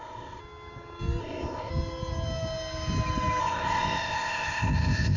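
High whine of an RC model jet's electric ducted fan in flight. The pitch jumps up a little under one and a half seconds in, then slides steadily down over the last couple of seconds.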